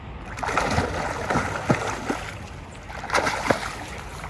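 A hooked salmon thrashing and splashing at the surface of the river while being played in close to the bank. There are two bouts of splashing with sharp falling plops, one starting about half a second in and a shorter one a little after three seconds.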